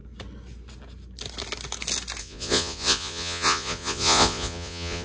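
A foil wrapper on a 2021 Donruss Optic baseball card pack being torn open by hand, crinkling and crackling. It starts about a second in, after a few faint clicks, and runs as a dense rustle until it stops just before the end.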